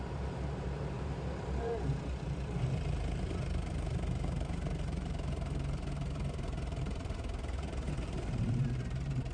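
Diesel engines of a Farmtrac 45 and a Sonalika DI 50 Sikander tractor running together in a steady low drone, the two tractors chained back to back for a tug-of-war pull.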